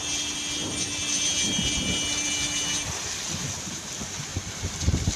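Storm wind and heavy rain making a steady rushing noise. A steady high whine sits over it for the first three seconds and stops, and near the end gusts buffet the microphone with low rumbles.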